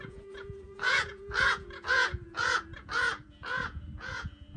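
A corvid gives a run of about eight loud calls, roughly two a second, starting about a second in, with fainter calls before them. These are scolding calls from birds disturbed by a person close to their spot.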